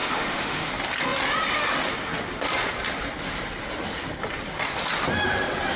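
Ice hockey practice in an echoing rink: sharp clacks of sticks and pucks several times, with young players' voices calling out now and then.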